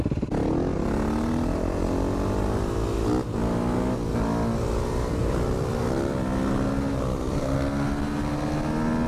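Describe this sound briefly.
Yamaha YZ250F dirt bike's 250 cc four-stroke single-cylinder engine, heard from the rider's seat with wind on the microphone, accelerating and shifting up through the gears, its pitch climbing and falling back with each shift.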